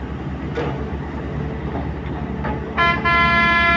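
Heavy diesel engine idling steadily, with a low rhythmic pulse. About three seconds in, a loud vehicle horn sounds: a short toot, then a longer blast of about a second.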